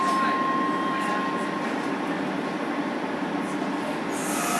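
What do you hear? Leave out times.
Docklands Light Railway B2007 Stock train running through a tunnel, heard inside the car: a steady rumble of wheels on rail.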